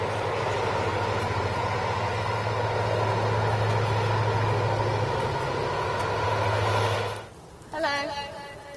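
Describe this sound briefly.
An engine running steadily with a low hum, gradually growing louder with a rising rush of noise over it.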